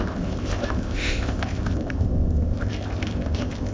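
Wind buffeting the microphone, a steady low rumble with a few faint clicks and rustles.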